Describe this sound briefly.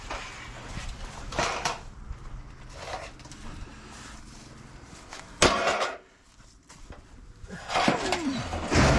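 Scrap metal being handled and loaded: repeated knocks and clatter of pieces striking one another.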